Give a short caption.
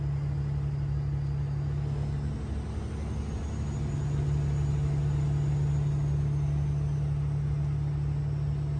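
Kenworth W900 semi truck's diesel engine running under way, heard from inside the cab as a steady low hum.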